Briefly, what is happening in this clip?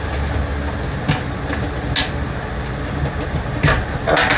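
A handful of sharp, irregularly spaced clicks and knocks from a Lasko box fan's parts being handled as its old feet are worked off the frame.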